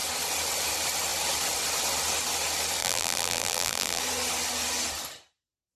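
Einhell Herocco cordless rotary hammer drilling into a concrete wall: a loud, steady drilling noise that cuts off abruptly near the end.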